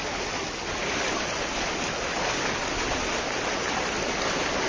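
Many people wading through knee-deep floodwater: a steady splashing and sloshing of legs moving through the water.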